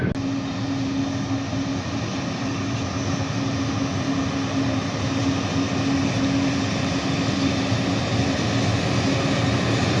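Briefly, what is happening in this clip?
ÖBB Taurus electric locomotive hauling a freight train of tank containers past.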